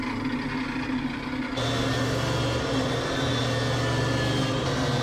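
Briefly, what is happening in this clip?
Benchtop table saw motor running and ripping wood strips, its pitch sagging and recovering as boards are fed and falling away as the blade winds down.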